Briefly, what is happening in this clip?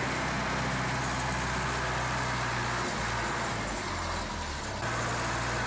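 Red Zetor farm tractor's diesel engine running loudly as the tractor drives and turns through snow, its pitch stepping up and down several times.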